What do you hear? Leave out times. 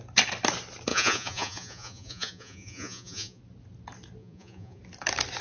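Small cardboard product box being opened and handled: light taps and scrapes.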